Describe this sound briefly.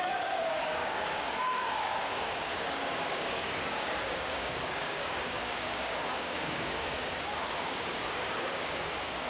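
Swimmers splashing through a race in an indoor pool hall, a steady echoing wash of water noise.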